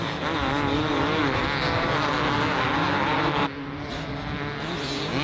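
Several two-stroke motocross bikes racing, their engines revving up and down over one another. The sound drops off abruptly about three and a half seconds in, leaving fainter engines still revving.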